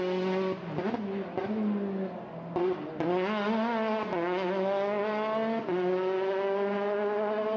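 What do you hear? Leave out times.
Rally car engine pulling hard through a stage, revving loudly and continuously.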